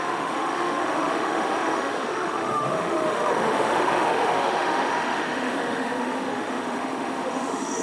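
City street traffic with a bus running close by, its engine and road noise growing a little louder about halfway through. A thin high squeal starts right at the end.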